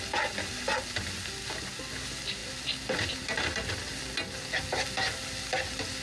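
Garlic and spices sizzling in oil in a frying pan, stirred with a spatula that scrapes and taps against the pan at irregular intervals, most often in the second half.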